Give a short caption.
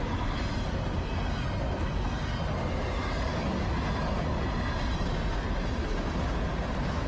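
Freight train cars rolling past at about 49 mph: a steady, loud rumble and clatter of steel wheels on the rails.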